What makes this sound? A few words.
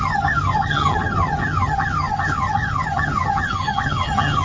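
siren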